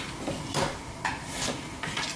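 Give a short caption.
Tarot cards being dealt and laid down on a table one after another: a series of short, sharp card snaps and taps.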